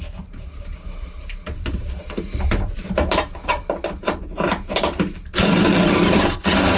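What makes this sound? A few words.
cordless drill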